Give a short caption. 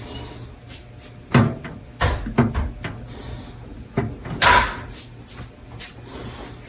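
Scattered knocks and clunks from a Neretva bread maker's hinged lid and housing being handled.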